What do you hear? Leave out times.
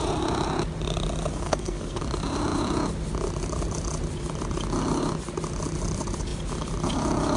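Domestic long-haired cat purring steadily while being scratched under the chin, a sign that it is content.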